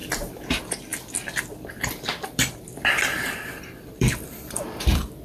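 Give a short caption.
A person chewing breakfast food close to the microphone: many small mouth clicks and smacks.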